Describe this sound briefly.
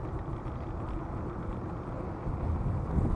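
Wind buffeting the microphone of a camera on a moving bicycle.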